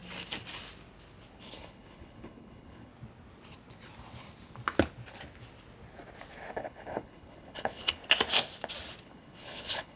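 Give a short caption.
Vintage paper pages of a thick handmade junk journal being turned and handled, making soft, intermittent rustling and crinkling.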